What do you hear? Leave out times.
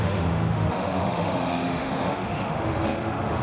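Several motocross dirt bike engines running on the track, revving up and down in waves as riders accelerate and shift.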